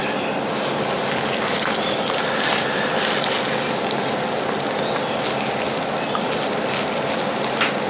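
A plastic-gloved hand digging and rummaging through crumbly, dry beetle-rearing soil in a plastic tray: a steady crackle of the glove crinkling and the soil crumbling, with a few sharp ticks.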